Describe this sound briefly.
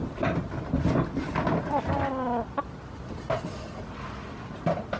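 Goats bleating several times.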